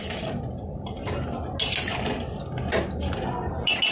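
A metal spoon clinking and scraping against steel cookware, with a few sharp clinks spread out and the loudest near the end.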